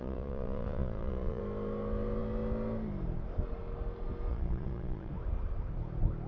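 Bajaj Dominar 400's single-cylinder engine pulling with slowly rising revs for about three seconds, then the revs drop and it runs on at a lower, steady pitch, over a low rumble of wind noise.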